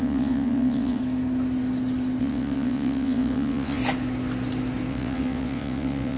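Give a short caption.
Snack vending machine humming steadily at a low pitch.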